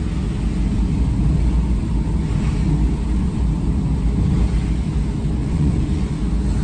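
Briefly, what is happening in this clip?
Steady low rumble of a car driving on a wet road, engine and tyre noise heard inside the cabin.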